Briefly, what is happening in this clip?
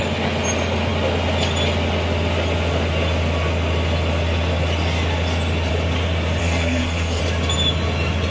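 Crawler bulldozer's diesel engine running steadily with the clanking of its steel tracks.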